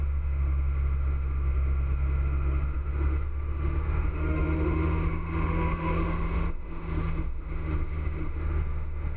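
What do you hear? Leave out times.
Motorcycle engine heard from onboard at speed, under heavy wind rumble on the microphone.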